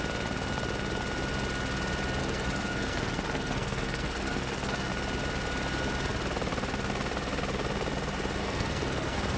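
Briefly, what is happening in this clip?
Turbine engine of a twin-engine helicopter spooling up on the ground with its main rotor turning.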